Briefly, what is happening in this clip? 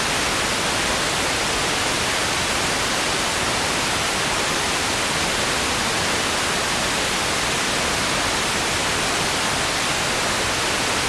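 Loud, steady static hiss, even from low to high pitches and unchanging throughout, with no other sound in it.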